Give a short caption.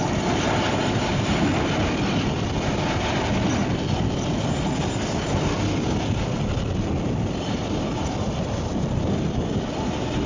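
Morbark HT1684 Predator slow-speed tracked shredder running under load, its 500 hp diesel engine and shredding shaft grinding waste wood in a steady heavy din.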